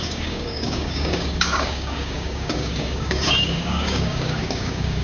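Steel spoon stirring chicken curry in a kadhai, scraping and clinking against the pan about every two seconds, over a steady sizzle of the masala frying.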